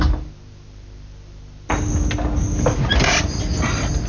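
A wooden front door being opened, with a short scraping rustle about three seconds in, over a faint high, on-and-off whine. Before that there is a second and a half of near silence that starts suddenly.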